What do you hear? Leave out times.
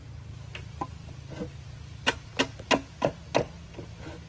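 Machete blade striking a green bamboo tube.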